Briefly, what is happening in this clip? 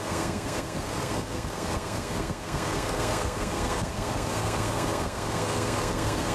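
Tow boat's engine running steadily at towing speed, with water rushing past the hull and wind buffeting the microphone.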